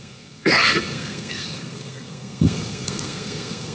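A man coughing twice into his hand, about a second apart at the start and again past the middle, each cough trailing off in the reverberation of a large hall.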